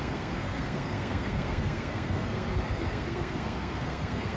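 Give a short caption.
Steady, noisy running of a KiHa 40 diesel railcar idling at a platform.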